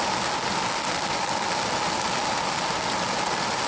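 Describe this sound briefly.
Steady rain falling on a car's roof and glass, heard from inside the cabin as an even hiss with an occasional single drop ticking.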